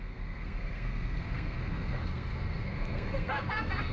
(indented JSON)
{
  "title": "Chéngdū Rd, Wanhua District, Taipei City - soundwalk",
  "date": "2012-11-15 14:00:00",
  "description": "Soundwalk, Binaural recordings, Sony PCM D50 + Soundman OKM II, ( Sound and Taiwan - Taiwan SoundMap project / SoundMap20121115-19 )",
  "latitude": "25.04",
  "longitude": "121.51",
  "altitude": "16",
  "timezone": "Asia/Taipei"
}